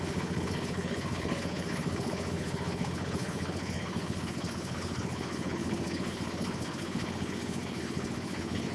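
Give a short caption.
Yanmar TF 95 single-cylinder horizontal diesel engine running steadily with an even firing beat.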